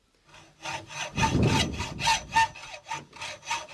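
Hacksaw cutting through a copper pipe: quick rasping strokes, about four a second, starting half a second in, with a low rumble under the strokes about one and a half seconds in.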